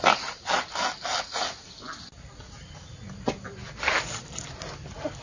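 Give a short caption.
Insects chirping steadily in the background under scattered rustling, scraping and knocking from handling or outdoor work.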